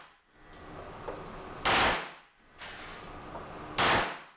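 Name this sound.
pistol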